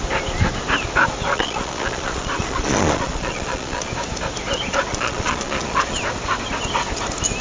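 A dog panting close to the microphone in short, quick breaths, with two louder thumps, one under half a second in and one about two and a half seconds in.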